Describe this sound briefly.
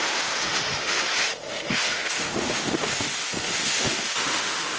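Gale-force wind and rain on a moored sailboat.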